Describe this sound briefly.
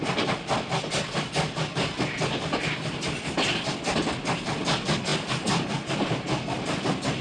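Steam train running.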